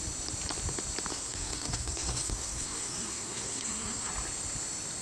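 African bush elephants shuffling and moving at close range: scattered, irregular soft knocks, scuffs and clicks, with a steady high hiss behind them.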